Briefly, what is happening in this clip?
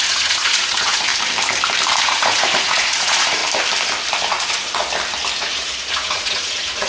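Breaded chicken nuggets deep-frying in hot oil in a stainless steel pan.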